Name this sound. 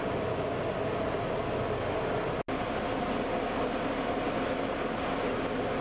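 engine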